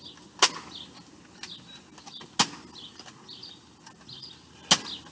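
Nerf foam-dart blaster clacking three times, short sharp mechanical clacks about two seconds apart.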